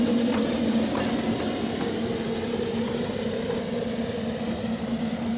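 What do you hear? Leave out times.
Double Fairlie steam locomotive Merddin Emrys blowing off steam.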